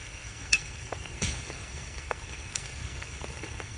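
Light rain falling, a steady patter with scattered drops ticking; one sharp tick stands out just under half a second in.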